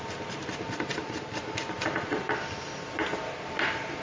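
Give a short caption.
Irregular small clicks and light knocks of a plastic contactor, a screwdriver and stiff wires being handled on a tabletop while a wire is screwed into the contactor's auxiliary-contact terminal.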